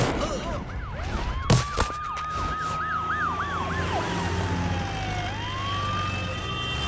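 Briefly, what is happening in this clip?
Police sirens wailing and yelping together, one sweeping up and down quickly while another rises slowly and falls, as police vehicles arrive.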